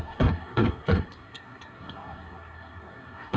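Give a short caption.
Sharp knocks on the wooden stock of a homemade speargun, like hammering.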